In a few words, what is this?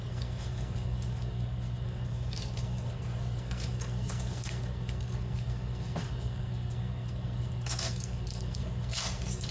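food wrapper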